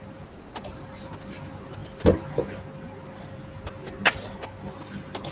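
Computer keyboard keys clicking irregularly, a few presses at a time, with a louder knock about two seconds in.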